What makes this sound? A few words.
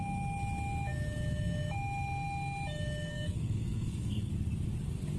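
level-crossing alarm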